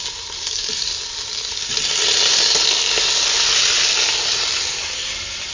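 Pieces of pork neck sizzling in hot sunflower oil in a cast-iron Dutch oven as they are seared. The sizzle starts suddenly, grows louder about two seconds in, then eases slightly.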